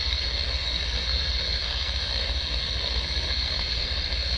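Distant diesel freight locomotives running out of sight, heard as a steady low rumble, with a steady high-pitched drone above it.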